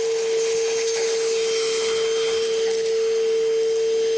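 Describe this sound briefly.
Milwaukee M18 cordless wet/dry vacuum running with a steady whine while its hose nozzle sucks sawdust and small debris out of drilled holes.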